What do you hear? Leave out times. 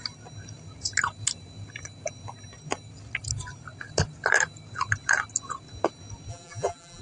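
A person chewing food close to the microphone, with wet mouth clicks and smacks scattered unevenly.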